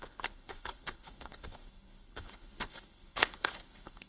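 Paint sponge dabbed through a stencil onto a kraft paper bag: quick light taps and pats on the paper, several a second at first, then a few spaced, louder ones in the second half.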